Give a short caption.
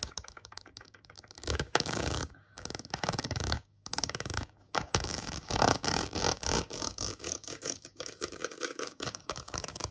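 Long acrylic fingernails rapidly tapping and scratching on a card of press-on nails, plastic nail tips on a cardboard backing. Quick runs of clicking taps give way to stretches of continuous scratching.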